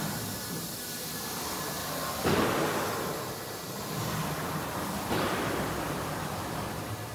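Steady machine noise of a running CNC wood router, with two sudden louder rushes of noise about two and a half and five and a half seconds in.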